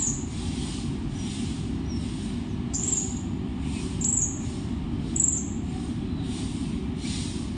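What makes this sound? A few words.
bird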